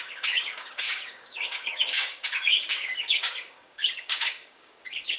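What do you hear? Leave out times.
Pet budgerigars chattering in bursts.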